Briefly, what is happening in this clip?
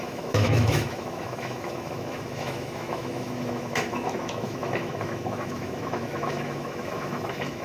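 Stew boiling in a stainless-steel pot, a steady bubbling.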